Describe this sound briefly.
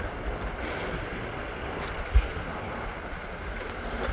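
Steady city vehicle traffic noise with low rumble.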